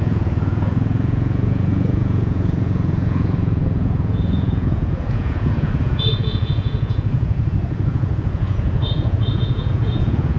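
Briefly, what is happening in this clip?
Yamaha XSR155's single-cylinder engine with a home-made exhaust running steadily under way in traffic, heard from the rider's helmet.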